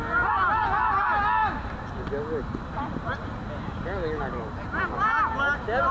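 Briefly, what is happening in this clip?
Shouts and calls from players and onlookers across a rugby pitch, scattered and fairly faint, over a steady low rumble.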